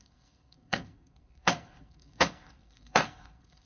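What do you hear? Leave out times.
Hammer striking a rotten wooden timber on an old railway carriage.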